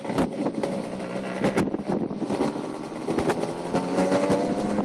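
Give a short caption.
Station wagon race car's engine revving hard during an autocross run, its pitch climbing repeatedly and dropping back as it works through the course. Frequent sharp crackles run throughout.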